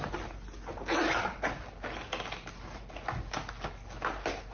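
Handling noise from a vinyl zippered cosmetics pouch being opened: soft plastic rustling with many small clicks and ticks, and a brief scraping rustle about a second in.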